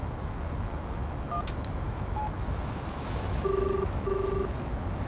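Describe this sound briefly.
Mobile phone keypad beeps, four short tones as a number is dialed.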